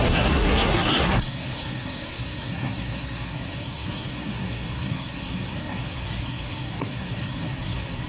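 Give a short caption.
Small birds chirping in short clusters of calls over a steady outdoor hiss and low rumble.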